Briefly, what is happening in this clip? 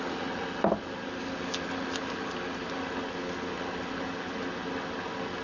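Bench grinder with a buffing wheel running with a steady hum while a steel cleaver blade is polished against it.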